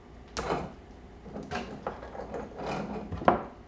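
Electrical tape being pulled and ripped off a car-stereo wiring harness in a few short rasps, the loudest a sharp snap near the end.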